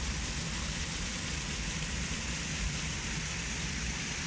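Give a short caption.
Water of a stream and a wide, low waterfall spilling over a rock ledge, a steady rushing hiss.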